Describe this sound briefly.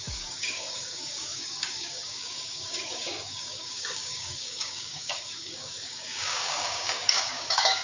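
Butter sizzling steadily in a hot pan.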